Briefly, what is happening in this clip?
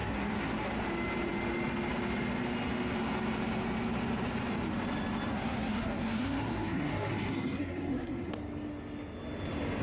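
Gillig Phantom transit bus under way, heard from inside.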